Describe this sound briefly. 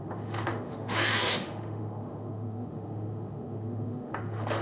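Small wooden hand plane cutting along the edge of a wooden board.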